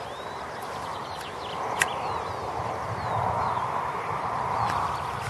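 A flock of sheep running across grass, the patter of many hooves growing louder as the flock comes near, with one sharp click about one and a half seconds in.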